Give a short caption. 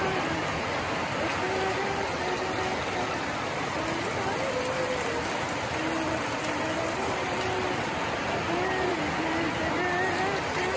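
Heavy rain falling steadily, with water pouring off the edge of a sheet-metal roof.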